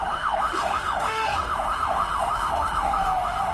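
Emergency vehicle siren in a fast yelp, its pitch swinging up and down about three times a second; near the end it changes to a slow rising wail.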